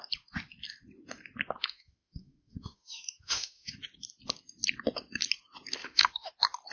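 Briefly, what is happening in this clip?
Repeated crunchy bites into a frozen yellow watermelon ice bar and chewing of the icy pieces, with many sharp wet mouth clicks.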